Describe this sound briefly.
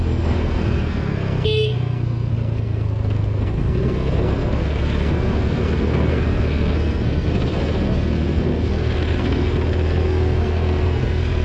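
TVS Jupiter scooter on the move: a steady engine hum under road and wind noise.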